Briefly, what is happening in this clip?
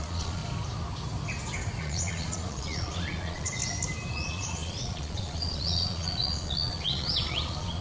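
Small birds chirping in the background.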